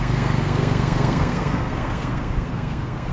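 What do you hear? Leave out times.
Road traffic going by.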